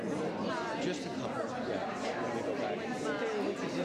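Overlapping chatter of several people talking at once in a large hall, no single voice standing out.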